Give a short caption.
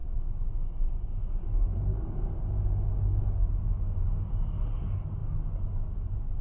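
Steady low rumble of a car's engine and road noise inside the cabin, picked up by a dashcam as the car rolls slowly through traffic.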